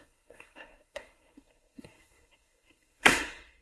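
Snorkel's glossy black cap being pushed down onto the snorkel head: a few faint clicks, then one sharp snap a little over three seconds in as the cap's spring clip engages and locks it on.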